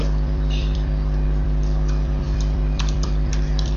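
Computer keyboard being typed on: scattered keystrokes, then a quick run of them about three seconds in, over a steady low hum.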